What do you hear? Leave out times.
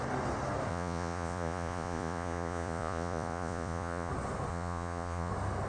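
Boeing 737-800's CFM56-7B jet engines running at taxi power as the airliner rolls along the taxiway: a steady, dense noise with a faint high whine above it.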